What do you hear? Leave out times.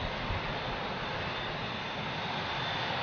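Airbus A380's Engine Alliance GP7200 turbofans running with a steady, even rush and a faint steady high whine as the airliner rolls along the runway.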